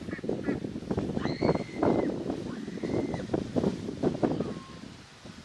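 Domestic ducks in a pen quacking repeatedly, with two longer high-pitched calls in the middle.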